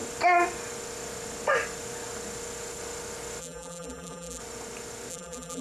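Seven-month-old baby's high-pitched squeals: two short ones right at the start and a briefer one nearly one and a half seconds in. After that only a steady electrical hum remains.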